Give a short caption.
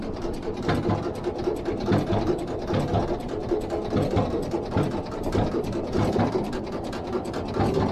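1913 J. I. Case 30-60 tractor's engine running, a steady string of closely spaced exhaust beats.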